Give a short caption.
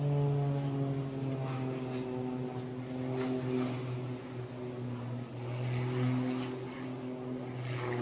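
Small propeller plane's piston engine droning steadily overhead, its pitch rising and falling gently as the plane manoeuvres.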